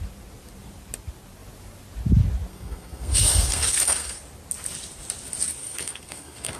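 Phone microphone rubbing against clothing as it is carried: a low bump, then a rustle about three seconds in, followed by scattered light clicks.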